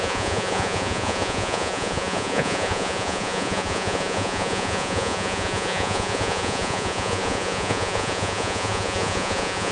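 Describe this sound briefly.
A river in flood, swollen far beyond its banks, rushing steadily.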